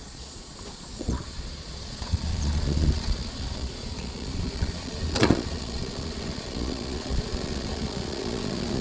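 A 2013 car's engine idling, a low steady rumble, running smooth and quiet, with a sharp knock about five and a half seconds in.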